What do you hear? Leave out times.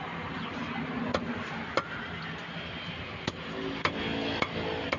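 Meat cleaver chopping on a chopping block: about eight sharp strikes, irregularly spaced, over steady street background noise.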